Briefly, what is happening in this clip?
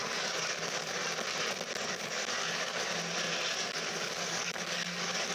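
Container wagons of a freight train passing close by at speed: a steady rush of wheels running on the rails, with a continuous rattle and scattered clicks.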